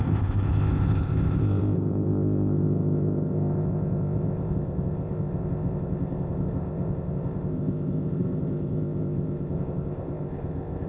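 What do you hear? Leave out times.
Motorcycle engine running steadily while being ridden.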